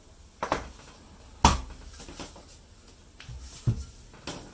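A few soft knocks and clicks of handling: the MS-01 mini PC's all-metal case shell and its slid-out motherboard tray being set down on a table, the clearest knock about one and a half seconds in.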